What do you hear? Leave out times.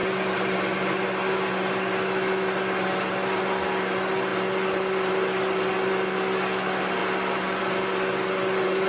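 Countertop blender running steadily at one speed, blending a creamy cheese-pie batter.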